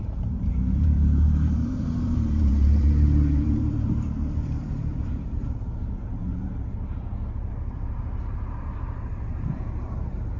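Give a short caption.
Car driving at low speed.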